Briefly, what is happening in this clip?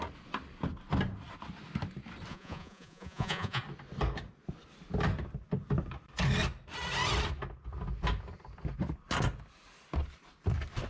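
Irregular metal clanks, knocks and rattles from tools and fasteners being worked on the first-generation Honda Insight's metal IMA battery pack cover as it is unbolted.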